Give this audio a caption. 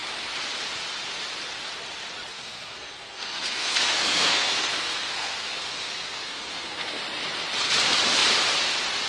Beach Near Dusk#4
This is the sound of Weymouth beach approaching dusk, recording the sea gently encroaching further inward.
beach, coast, sand, seaside, shore, waves